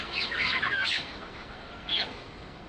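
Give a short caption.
Birds chirping and calling, many short high calls overlapping one another, with a few brief lulls.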